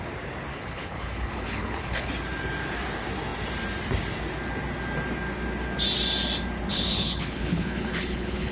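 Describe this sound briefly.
MAN city bus engine running steadily while the bus stands at the stop.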